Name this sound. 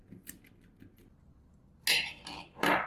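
hardware handling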